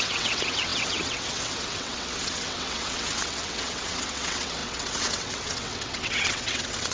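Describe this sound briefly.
Outdoor nature ambience: a steady crackling hiss.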